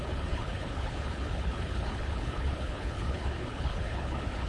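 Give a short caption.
Long airport moving walkway running underfoot while being ridden: a steady low rumble and whir from its drive and treads.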